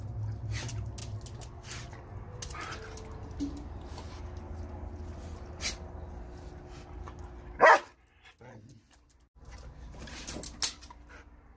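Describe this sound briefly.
A German shepherd giving single loud barks, about three spread through.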